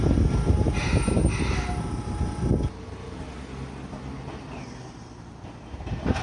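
Hakodate city tram running past close by, a loud low rumble of wheels on rail with brief high squeals, dropping away suddenly about three seconds in as it moves off. A few fainter rail clacks follow near the end.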